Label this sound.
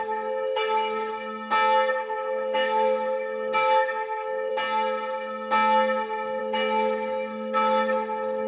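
church bell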